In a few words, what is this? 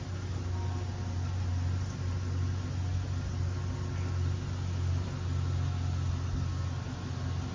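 car engine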